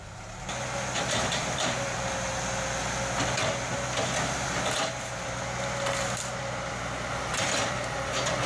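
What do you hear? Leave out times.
Caterpillar hydraulic excavator's diesel engine running steadily with a steady whine.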